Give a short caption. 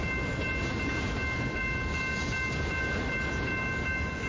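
Freight train cars rolling past at close range: a steady rumble of steel wheels on rail with some clickety-clack, and several steady high-pitched tones ringing over it throughout.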